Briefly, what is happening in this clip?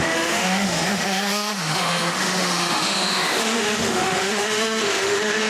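Several 125 cc two-stroke racing kart engines running at once as a pack of karts laps the circuit. Their high-pitched buzz rises and falls as the karts brake into corners and accelerate out.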